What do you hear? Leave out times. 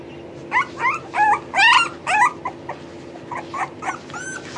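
English bulldog puppies whimpering and whining in short, high, wavering cries that come in bunches.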